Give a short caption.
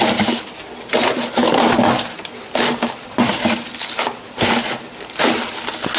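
Plastic bags and packaging crinkling and rustling in irregular bursts as boxed and bagged car parts are lifted out of a cardboard box, with a few knocks as parts are set down on a table.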